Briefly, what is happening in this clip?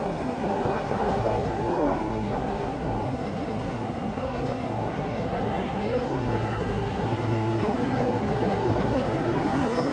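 E233-1000 series electric commuter train braking into a platform.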